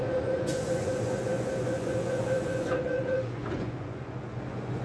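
MTR M-Train door-closing warning tone sounding for about three and a half seconds, with a hiss over most of it, as the train doors slide shut with a knock near the end of the tone. The train's steady low rumble runs underneath.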